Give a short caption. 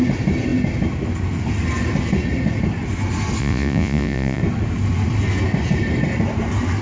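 Passenger coaches passing close at speed.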